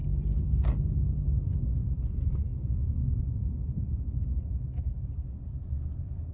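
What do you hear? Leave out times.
Car driving slowly, heard from inside the cabin.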